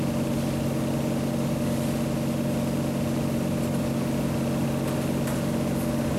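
Steady hum of room equipment, several even tones held at a constant level, with a few faint clicks scattered through it, the first about two seconds in.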